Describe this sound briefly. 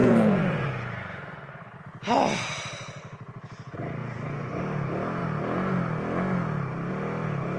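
Royal Enfield Himalayan 450's single-cylinder engine revved.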